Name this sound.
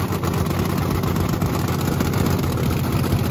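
car engine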